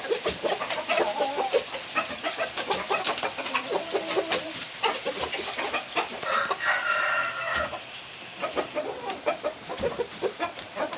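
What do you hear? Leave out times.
Roosters clucking.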